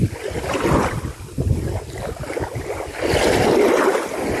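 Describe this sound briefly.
Wind and small river waves lapping.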